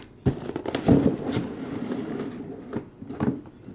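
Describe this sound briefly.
Plastic packing tape being torn off a cardboard shipping case and the case's flaps pulled open by hand: irregular tearing, crinkling and cardboard rustling.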